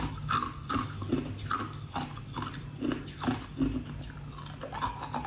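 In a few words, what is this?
ice chewing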